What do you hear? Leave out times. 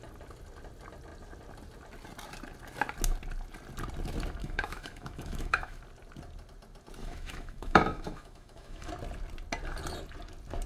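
Wooden spatula stirring a simmering chicken stew in a nonstick pan, with the liquid bubbling and the spatula scraping and knocking against the pan in irregular clacks. The knocks come louder and in clusters later on.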